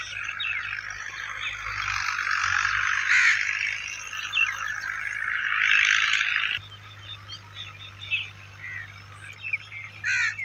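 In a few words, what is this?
birds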